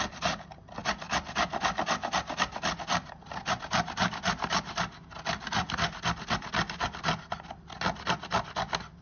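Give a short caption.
A carrot being grated by hand on a flat stainless-steel grater.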